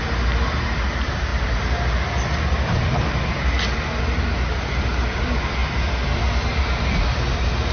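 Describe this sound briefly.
Steady outdoor noise with a deep rumble and a hiss, no clear pitch, rising and falling a little in loudness.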